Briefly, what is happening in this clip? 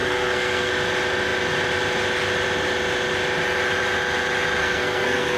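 Hydraulic power pack of a Terex tower crane's telescoping cage running steadily during the climb: a continuous machine hum with a steady high whine.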